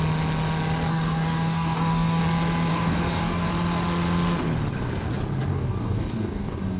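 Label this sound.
car engine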